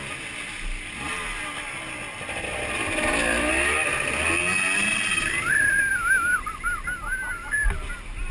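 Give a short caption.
Trail motorcycle engines revving as a bike rides through a flooded ford, with water splashing.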